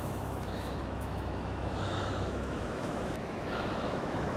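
Steady rushing noise of wind and surf on a beach, with a heavy low rumble that eases about three seconds in.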